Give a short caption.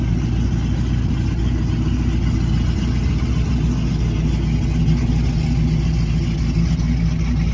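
A vehicle engine idling steadily, a low even hum with no revving.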